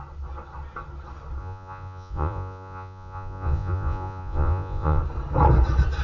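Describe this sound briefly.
Fight-hall ambience.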